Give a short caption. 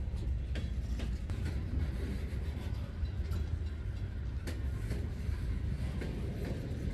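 Freight train cars rolling steadily past. The steel wheels click over the rail joints again and again over a low, continuous rumble.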